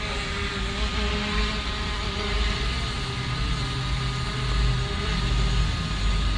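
Quadcopter drone's propellers buzzing steadily in flight, a thin whine over gusty wind rumble on the microphone.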